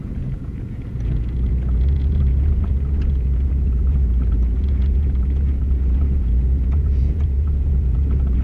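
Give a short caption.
Subaru driving slowly on a dirt forest road, heard from inside the cabin: a steady low engine and road rumble with a few light ticks.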